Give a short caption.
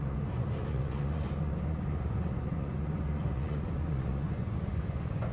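An engine running steadily, with a loud, deep, unbroken rumble.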